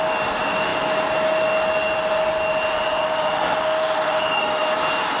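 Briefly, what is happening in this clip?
Jet airliner engines running: a steady rushing noise with two held whining tones, one middling and one high.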